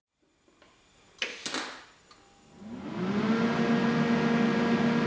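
TIG welding arc on stainless steel tube, struck with the foot pedal after a couple of sharp clicks. It runs as a steady hiss over a low hum that rises briefly in pitch as the arc starts, then holds steady.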